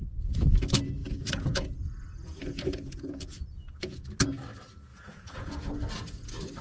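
Hand tools clicking and clinking against a hydraulic control valve body as vice grips are worked on a seized adjustment screw, with a bird calling in the background.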